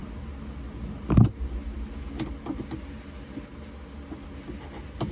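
A hand and screwdriver knocking and clicking among the wiring inside a boat's console compartment: one loud thump about a second in, then a few light taps, over a steady low rumble.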